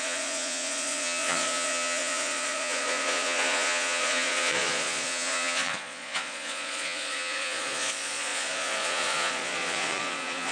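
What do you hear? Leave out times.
Custom truck tire debeader running under load: a steady motor whine under harsh grinding and scraping as its hook pulls the steel bead out of a truck tire.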